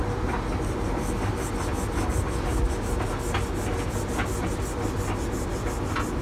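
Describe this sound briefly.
Fingertips rubbing a vinyl decal down onto a textured-painted valve cover: faint dry rubbing with light scattered ticks, over a steady low rumble.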